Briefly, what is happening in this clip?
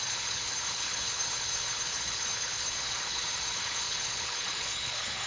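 A Milwaukee cordless drill drives a small drill-powered water pump, pushing water through an air-conditioner condensate drain line to flush it. It starts with two short runs.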